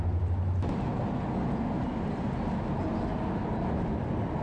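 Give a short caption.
Steady low rumble of road traffic on the bridge overhead.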